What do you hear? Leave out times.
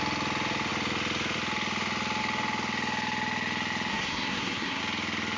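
Small diesel engine of a lifted Wheel Horse garden tractor running steadily, freshly cold-started.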